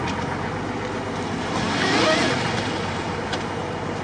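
Suzuki Jimny's engine running as it creeps through a muddy rut, under steady wind noise on the microphone; the sound swells briefly about two seconds in.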